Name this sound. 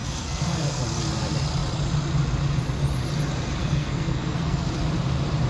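car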